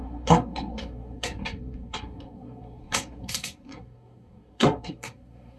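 Ratchet wrench clicking in short, irregular strokes, about a dozen clicks, as the camshaft retainer plate bolts on a Triumph Spitfire engine are tightened.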